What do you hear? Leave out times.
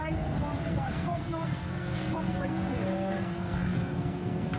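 Engines of saloon race cars running hard around a dirt speedway oval, the engine note rising and falling repeatedly as they power on and lift off.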